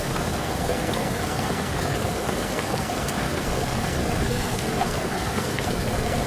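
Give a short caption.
Steady rush of a fast-flowing mountain river, with a few faint light clicks over it.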